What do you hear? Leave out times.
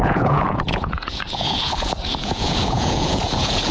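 Seawater rushing and splashing around the nose of a surfboard as it moves through choppy water and whitewater, with wind buffeting a board-mounted camera's microphone.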